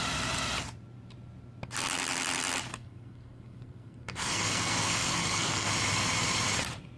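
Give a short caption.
Lego Technic drivetrain of L and XL electric motors, gears and a differential, switched on in pulses. First about eight short, loud bursts of gears straining and skipping as the two L motors, too weak to turn the differential and back-drive the unpowered XL motors, force parts out of place.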